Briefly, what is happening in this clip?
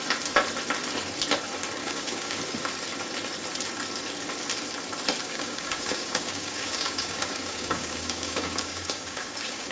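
Marinated skirt steak sizzling steadily in a hot cast-iron skillet just after being turned, with a few clicks of the metal tongs against the pan.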